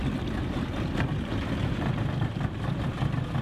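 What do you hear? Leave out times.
Small outboard motor running steadily at low speed, a low fluttering drone pushing a boat through calm water.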